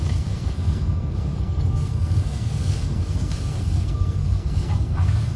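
Interior noise of a ZiU-682G-016 trolleybus: a steady low hum with a faint, steady high whine over it.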